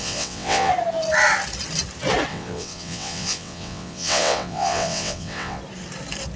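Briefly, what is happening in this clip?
Dry, gritty red sand-cement pouring out of a clay pot and crunching and crumbling under bare hands as they rake through the loose heap.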